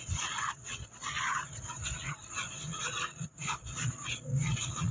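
Plastic-gloved hands mixing raw chicken pieces with seasoning in a bowl: irregular rubbing and rustling of the plastic gloves against the meat.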